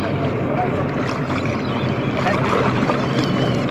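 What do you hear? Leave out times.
A steady low engine hum, its tones unchanging throughout, over a wash of sea and wind noise.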